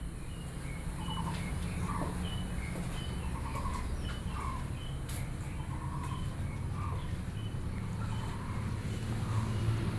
Shuangxi Park, Taipei - In the Park
The park early in the morning, Sony PCM D50 + Soundman OKM II
信義區, 台北市 (Taipei City), 中華民國